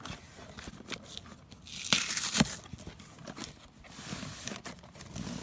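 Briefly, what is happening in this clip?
Packing tape being scratched at, peeled and torn off a sealed cardboard shipping box, in a string of irregular scratches and rips.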